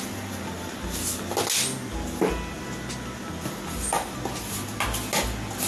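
Four sharp clicks and knocks of a spice container and utensils being handled by the pan, the loudest a little under one and a half seconds in.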